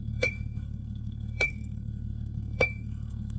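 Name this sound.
digging tool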